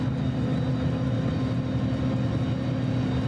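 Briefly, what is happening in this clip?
Interior sound of a Roslagsbanan X10p electric commuter train under way.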